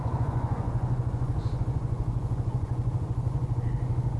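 Motorcycle engine running steadily at low road speed, an even low pulse with no change in revs.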